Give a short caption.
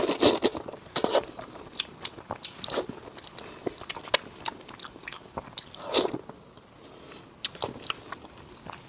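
Close-miked eating: chewing and sucking meat off bones from a braised dish in sauce, with many small wet mouth clicks and four louder, noisy bursts spread through the stretch.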